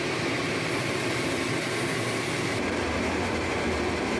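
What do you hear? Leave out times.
Gas forge with an electric blower running.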